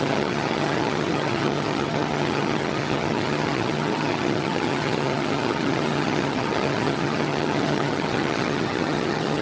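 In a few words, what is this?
car wash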